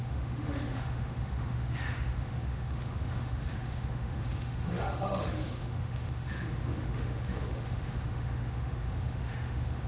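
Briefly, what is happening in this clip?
Sneakers squeaking and stepping on a wooden dance-studio floor during dance footwork.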